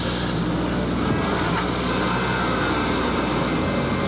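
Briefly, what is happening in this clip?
Car engine running steadily at idle, a low hum.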